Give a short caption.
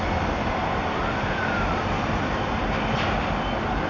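Steady rushing background noise with a high wail that rises and falls in pitch again and again, as from a siren.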